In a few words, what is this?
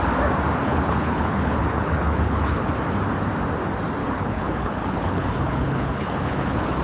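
traffic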